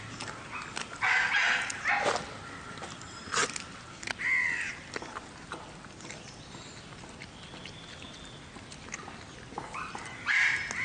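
A dog chewing raw chicken, with one sharp crunch about three and a half seconds in. Birds call over it, in short arched calls and loud harsh bursts about one and a half seconds in and again near the end.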